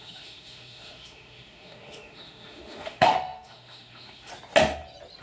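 Skateboard deck and wheels slapping down hard on concrete: a sharp crack about three seconds in and a second about a second and a half later, each with a short ringing note, then a smaller knock. It is a bailed trick, the deck kicking out from under the rider.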